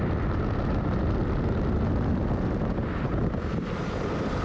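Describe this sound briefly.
Steady, loud rush of wind buffeting the camera microphone, with the drift trike's wheels rumbling on the asphalt, as the unpowered trike coasts fast downhill.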